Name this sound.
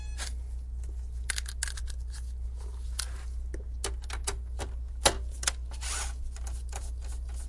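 electric screwdriver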